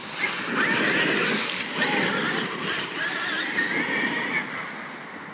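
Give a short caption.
Brushless Traxxas E-Revo RC truck driving through dry fallen leaves and gravel.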